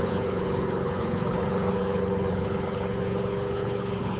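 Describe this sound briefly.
KAMAZ dump truck's V8 diesel engine running steadily at an even pitch under load while wading, with water churning and splashing around the wheels.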